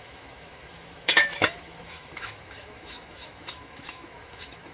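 Two sharp metallic clinks about one and a half seconds in, a third of a second apart, as hard objects are handled and set down on a workbench. A few lighter taps and handling noises follow.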